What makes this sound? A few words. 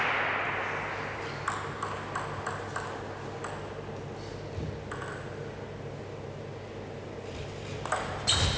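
table tennis ball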